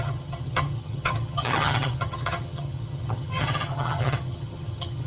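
Small screwdriver turning a trimmer potentiometer on a multimeter's circuit board during calibration: a few faint clicks and short scratchy scrapes over a steady low electrical hum.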